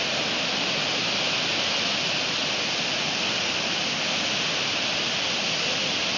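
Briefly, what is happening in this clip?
Sea surf breaking and washing up the beach in a steady, loud rush of noise, waves running around a stranded whale carcass in the shallows.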